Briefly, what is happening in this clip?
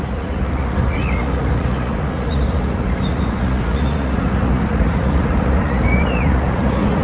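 Outdoor ambience fading in: a steady low rush of noise with a few faint bird chirps.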